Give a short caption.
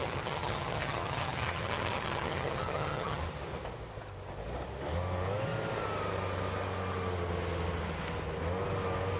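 Rescue hovercraft's engine and ducted propeller fan running loud and continuously.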